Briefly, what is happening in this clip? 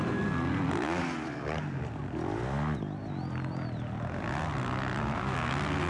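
Several motocross dirt bike engines racing on a dirt track, revving up and down again and again as the riders work the throttle through jumps and turns.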